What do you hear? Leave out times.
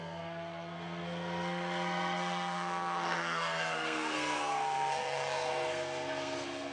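The 450cc gasoline engine and propeller of a 12-foot-wingspan radio-controlled P-47 model in a flyby: a steady engine note that grows louder.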